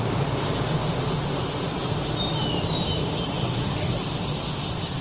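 Outdoor ambience of insects calling in a steady, fast pulsing rhythm, with a few short high bird chirps in the middle, over a constant low background hum.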